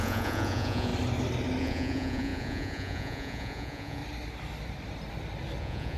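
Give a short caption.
Diesel engine of a semi tractor-trailer driving through an intersection.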